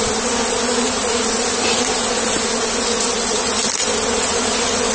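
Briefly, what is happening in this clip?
A honeybee colony buzzing steadily around its opened log hive, disturbed by the honey harvest. Scattered sharp clicks and knocks come over the buzz.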